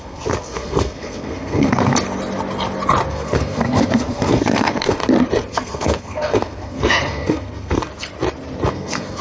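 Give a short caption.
Hard frozen ice bars, frosted blue ice, being bitten and chewed close to the microphone: a continuous run of sharp, crisp crunches, some much louder than the rest.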